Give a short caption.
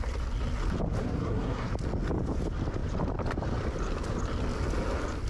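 Mountain bike descending a dry dirt trail at speed: heavy wind buffeting the microphone over the tyres rolling on dirt, with occasional sharp clicks and knocks from the bike rattling over bumps.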